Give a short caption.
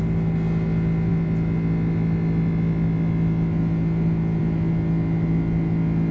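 Boeing 767 jet engine noise heard inside the passenger cabin during the climb after takeoff: a loud, steady drone with a strong low hum and fainter steady whining tones above it.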